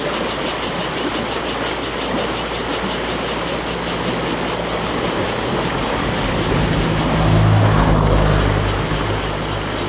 Cicadas sound, Traffic Sound, Very hot weather
Zoom H2n MS+ XY
Taitung County, Guanshan Township, 東8-1鄉道65號, 7 September 2014, ~12:00